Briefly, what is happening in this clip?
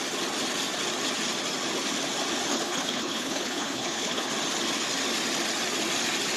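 Walk-behind, engine-driven surface grinder running steadily, its grinding head working leftover asphalt off a concrete bridge deck.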